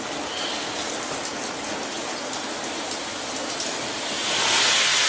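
Water splashing and pattering off the wet wooden paddles of a turning drainage scoop wheel, a steady rushing sound that swells louder about four seconds in.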